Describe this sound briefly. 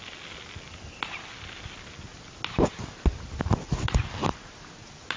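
Distant fireworks going off.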